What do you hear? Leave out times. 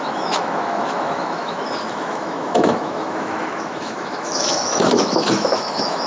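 Porsche Boxster's door latch clicking and the door being opened.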